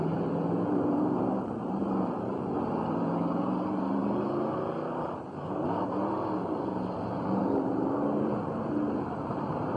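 Demolition derby car engines revving hard, their pitch rising and falling again and again as the cars accelerate and push against one another, over a constant rough rumble.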